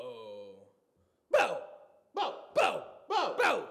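A man's voice: a drawn-out vocal sound, then after a short pause five short, loud anguished cries, each falling in pitch.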